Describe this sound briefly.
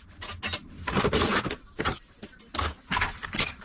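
Kitchen utensils and small plastic cups clattering and scraping as a drawer is emptied by hand: a run of quick knocks.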